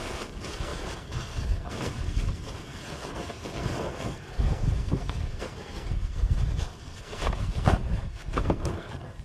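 Black plastic garbage bag rustling and crinkling as it is knotted shut and lifted, with wind buffeting the microphone. A louder burst of crinkling comes near the end as the bag is shoved into the vehicle, then the sound cuts off suddenly.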